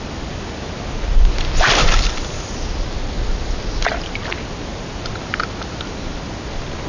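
Spinning rod cast: one quick whipping swish of the rod about two seconds in, with the line running off the reel, then a sharp click and a few faint ticks from the reel.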